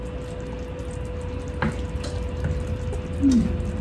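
Chickpeas in tomato sauce simmering softly in a stainless steel pan, with a faint steady hum underneath and a single click of the wooden spatula against the pan about two seconds in.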